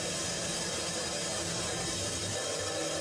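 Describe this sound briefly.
Mazak Variaxis i-800T five-axis machining centre milling a large metal gear with an end mill.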